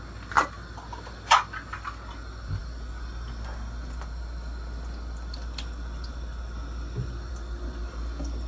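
Two sharp knocks about a second apart, then a faint steady trickle of liquid as a tin of ackee is drained through a plastic colander in a stainless steel sink.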